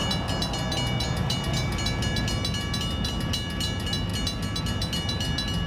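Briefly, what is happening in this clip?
A rising rush of noise from an approaching train. After a cut, a railroad crossing's mechanical bell rings steadily with rapid, evenly spaced strikes.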